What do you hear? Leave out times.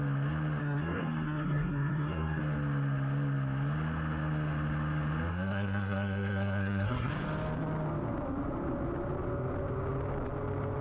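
Snowmobile engine running close to the microphone.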